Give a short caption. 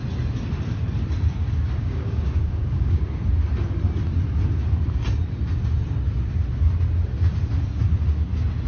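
Double-stack container freight train rolling past at close range: a steady heavy rumble of wheels on rail, with a few sharp knocks.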